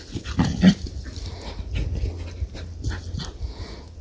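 Puppies at play, with a short low puppy vocalisation just before a second in, followed by scattered rustles and scuffles of paws in the forest litter.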